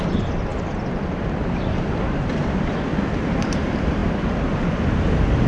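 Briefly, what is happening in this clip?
Wind rushing over a cycling action camera's microphone, mixed with road noise and city traffic.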